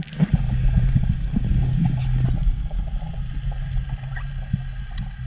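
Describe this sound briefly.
Underwater sound from a diver near the surface.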